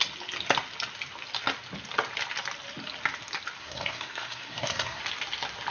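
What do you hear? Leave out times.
Food frying in hot oil, a steady sizzle with many small crackles and pops, while a wooden spoon scrapes and turns cooked white rice in a nonstick pan.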